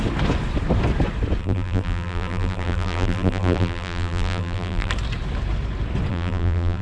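Safari jeep running along a rough track, a steady low rumble with occasional knocks and rattles, with wind buffeting the microphone.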